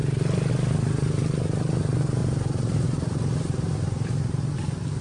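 A steady low engine drone that slowly grows fainter.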